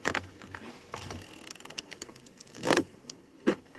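A boat's clear deck hatch being unlatched and lifted open. Its plastic latch handles click and the lid knocks, giving a few sharp knocks with small ticks and rattles between them, the loudest about three seconds in.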